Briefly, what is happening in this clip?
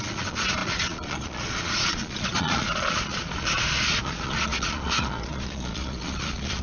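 A rag wiped and rubbed around the oil drain hole of a BMW R1200RT's engine sump by a gloved hand, giving a run of short, irregular rubbing and scuffing sounds.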